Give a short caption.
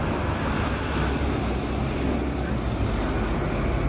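Street traffic: a city bus and cars drive past with a steady engine and tyre rumble.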